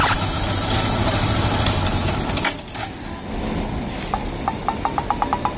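A motorcycle engine running steadily, then switched off nearly three seconds in. Near the end comes a quick run of short, evenly spaced high beeps.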